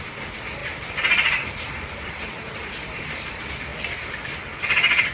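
Steady rain with scattered drips, and twice a short, harsh bird call about four seconds apart, each louder than the rain.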